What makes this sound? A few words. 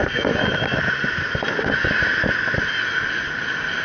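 surf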